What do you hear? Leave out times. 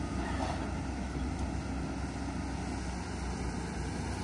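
Heavy diesel engines of a Caterpillar hydraulic excavator and dump trucks running steadily.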